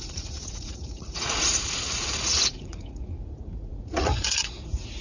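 Trapped air hissing out of a loosened fitting on a capped dead leg of a central-heating return pipe as the system is bled, with some water spitting; the hiss cuts off suddenly about halfway through. A short, loud clatter follows about four seconds in.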